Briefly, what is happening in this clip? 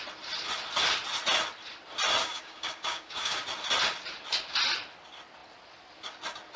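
Repeated bursts of scratching and rubbing.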